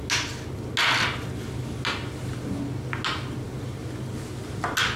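Xiangqi pieces clacking down onto the board as moves are played, five sharp clacks roughly a second apart.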